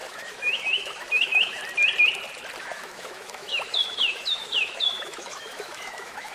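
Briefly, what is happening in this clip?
Water trickling steadily, with small birds chirping over it in a few short runs of quick notes.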